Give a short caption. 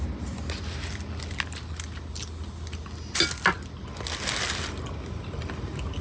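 Metal fork and knife clicking against the dish while cheese bread is cut apart.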